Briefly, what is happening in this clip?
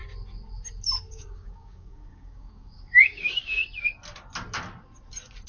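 Dog whining in high, wavering whines, in three bouts.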